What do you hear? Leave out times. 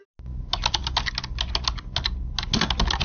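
Computer keyboard typing.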